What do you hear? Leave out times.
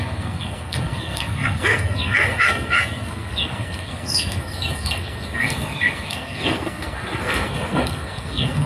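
Mouth sounds of eating rice and curry by hand, small wet clicks and smacks throughout, over chickens clucking in the background.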